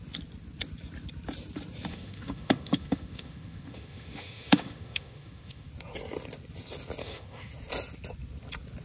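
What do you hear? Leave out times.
Eating sounds: a spoon scraping and clicking against a metal wok, with chewing, over a steady low rumble.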